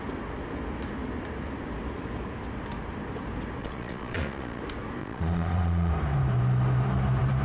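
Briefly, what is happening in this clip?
Night-time city street ambience with a steady wash of traffic noise.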